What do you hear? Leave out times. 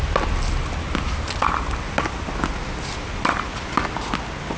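Tennis ball being hit with a racket against a practice wall, over and over.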